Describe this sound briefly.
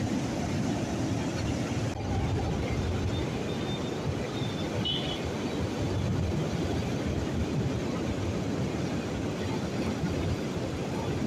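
Bagmati River in monsoon flood, its fast, turbulent water rushing past close by with a steady low rushing noise.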